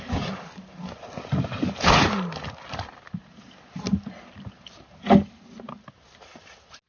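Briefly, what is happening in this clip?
Close handling noise from a plastic fertilizer sack and a plastic bucket.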